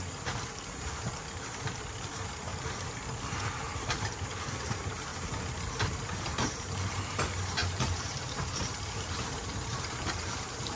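Rail bike's flanged metal wheels rolling along old railroad track: a steady low rumble with sharp clicks and knocks every second or two.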